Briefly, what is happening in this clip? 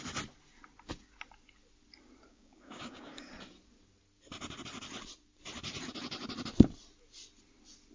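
Pencil writing by hand on lined paper.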